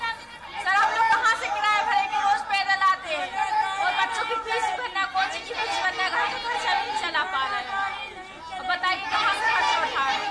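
Speech: a woman talking into a handheld microphone, with chatter from the people seated around her.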